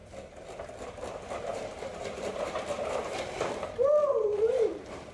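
Metal toy dump truck's wheels rolling and rattling over a hard floor, getting louder as it is pushed closer. A child gives a short voiced cry about four seconds in.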